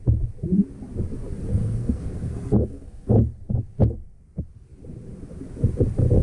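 Muffled underwater rumble of water moving over a submerged action camera's housing as a diver swims along shallow rocks, with several dull knocks in the middle.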